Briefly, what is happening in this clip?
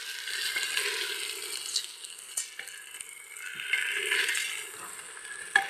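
Soaked rice stir-frying in an aluminium pressure cooker: steady sizzling that swells and fades as a wooden spoon turns and scrapes through it.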